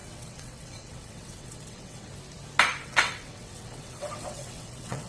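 Vegetables sautéing in butter in a frying pan, a faint steady sizzle under a spatula stirring them. About two and a half seconds in come two sharp clinks less than half a second apart, the loudest sounds, followed by a few lighter taps and scrapes.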